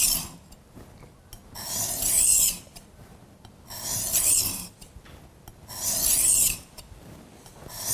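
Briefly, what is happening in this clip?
Chef's knife blade pushed along a Work Sharp whetstone, its coarser side.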